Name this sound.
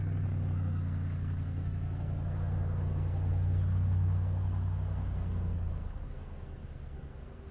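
truck engine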